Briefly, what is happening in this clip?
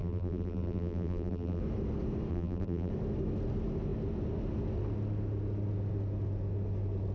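Vehicle engine and road noise heard from inside the cab while driving on a dirt road: a steady hum whose pitch steps up and down a few times as the engine speed changes.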